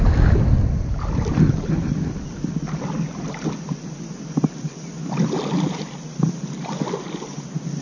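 Shallow river water sloshing, with soft intermittent splashes as a person wades slowly through it, and a steady high hiss underneath; a few sharper splashes stand out partway through.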